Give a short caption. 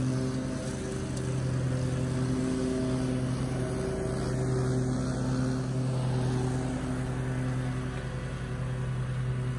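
Commercial lawn mower engine running steadily while mowing, its level rising and falling a little as it moves, together with a string trimmer's small engine running.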